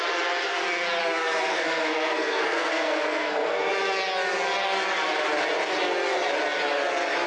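A pack of racing motorcycles at high revs, many engine notes overlapping and rising and falling in pitch as the bikes pass through a corner.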